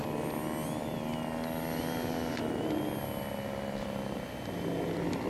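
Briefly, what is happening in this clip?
Engine and propeller of a radio-controlled La-7 scale model airplane in flight.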